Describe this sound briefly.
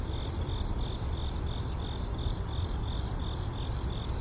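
Crickets or other singing insects chirring.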